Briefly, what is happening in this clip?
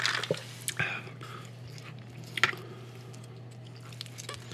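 Close-miked chewing of bacon-wrapped steak.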